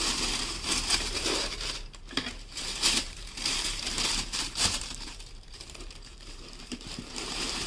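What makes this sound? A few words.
tissue paper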